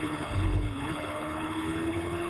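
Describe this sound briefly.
Sport motorcycle engine at hard throttle, heard from an onboard camera.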